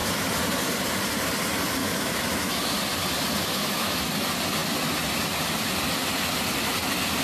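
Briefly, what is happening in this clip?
Small mountain waterfall cascading down a rocky stream into a pool: a steady, unbroken rush of falling and splashing water.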